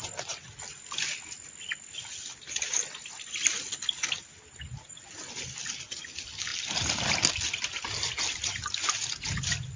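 Marsh ambience: a steady high-pitched insect drone with scattered small clicks and rustles.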